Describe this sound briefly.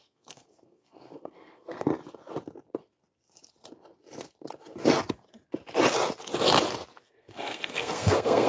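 Packing tape being ripped and peeled by hand off a cardboard shipping box, in irregular tearing bursts.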